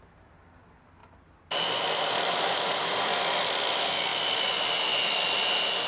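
Makita 10-inch sliding miter saw, fitted with an 8-inch metal-cutting blade, starts abruptly about one and a half seconds in and runs loudly and steadily with a high whine.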